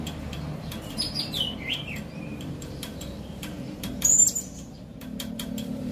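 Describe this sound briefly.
Male blue-crowned hanging parrot (serindit) calling.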